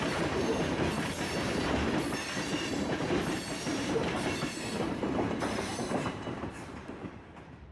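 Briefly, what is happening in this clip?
Two EMD GP35 diesel locomotives blow their air horn in two long chords.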